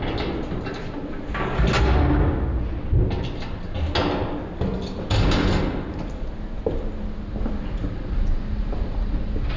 Mathematische Fachbibliothek @ TU Berlin - Enter Mathematische Fachbib